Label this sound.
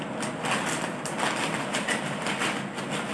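tortilla chips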